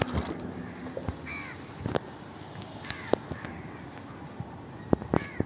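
Crows cawing a few times, short harsh calls, with sharp taps scattered through, several close together near the end.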